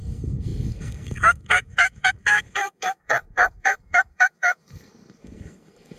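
Worn-out mouth diaphragm turkey call blown in a run of about a dozen short, raspy yelping notes, about four a second, starting about a second in. The reed is shot and sounds terrible. Wind rumbles on the microphone before the calling.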